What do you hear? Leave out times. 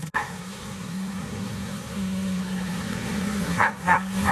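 A small four-wheeler (ATV) engine runs steadily while a dog chasing it barks.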